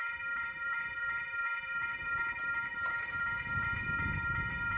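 Railroad grade-crossing warning bell ringing rapidly, about four dings a second, as the crossing signals activate for an approaching train. A low noise builds beneath it in the second half.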